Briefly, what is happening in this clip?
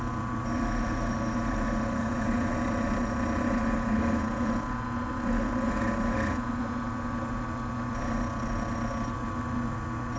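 Bench mill-drill running.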